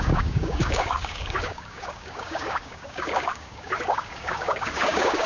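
Outdoor water and wind noise: a low rumble for the first couple of seconds, then a cut to fainter sea ambience with scattered soft splashy sounds.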